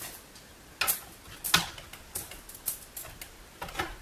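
Samsung soundbar being fitted onto a wooden hanging bracket: a run of sharp clicks and knocks as its case and mounting bracket bump against the wood, the loudest two about one and one and three-quarter seconds in, then several smaller taps.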